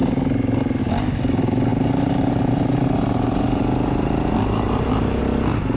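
Husqvarna enduro motorcycle engine running steadily under way, heard from on the bike itself while riding.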